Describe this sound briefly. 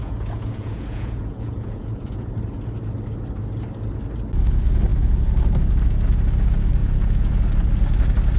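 Low, steady rumble of a car cabin while driving, with a few faint clicks.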